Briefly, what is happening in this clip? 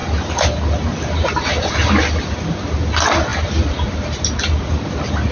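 Pool water splashing as a swimmer swims across.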